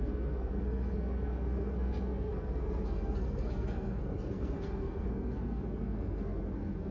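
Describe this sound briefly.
Scania K280UD double-decker bus under way, heard from the lower deck: its five-cylinder diesel engine runs with a steady deep rumble and hum, with light interior clicks and rattles.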